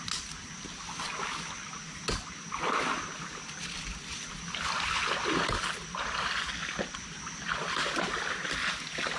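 Rustling through dry leaves and undergrowth, broken by several sharp snaps of breaking plant stems, the loudest about two and five and a half seconds in.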